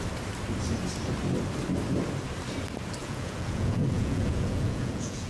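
Steady rain with a low rumble of thunder rolling under it, swelling strongest about three and a half seconds in. A single sharp click about two and a half seconds in; the sound fades down near the end.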